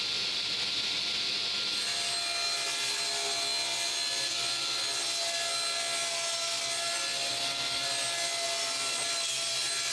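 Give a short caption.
Table saw switched on.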